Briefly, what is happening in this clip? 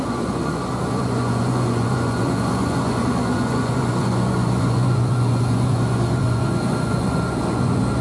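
Renfe Class 599 three-car diesel multiple unit pulling out of the station, its diesel engines running under power with a steady low drone that shifts pitch a few times as the cars roll past, over a faint thin high whine.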